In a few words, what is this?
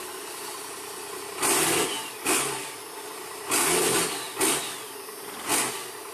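diesel engine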